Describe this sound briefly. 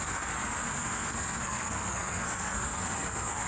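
Insects singing in an unbroken high-pitched drone, over a soft background hiss and low rumble.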